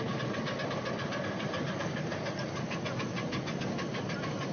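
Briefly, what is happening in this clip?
Miniature steam locomotive working hard as it hauls a loaded passenger train: a rapid, steady exhaust beat and steam hiss, mixed with the wheels running on the rails.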